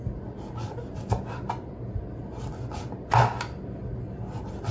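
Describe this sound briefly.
Chef's knife slicing a radish into rounds on a bamboo cutting board: scattered sharp knocks of the blade on the wood.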